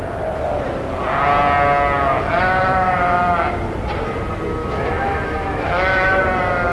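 Katahdin ewes bleating: a run of several long bleats, each about a second, two of them back to back near the middle, over a low steady background rumble.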